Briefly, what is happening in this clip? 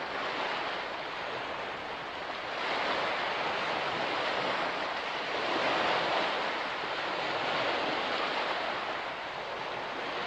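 Small waves of a shallow salt lake lapping at its shore.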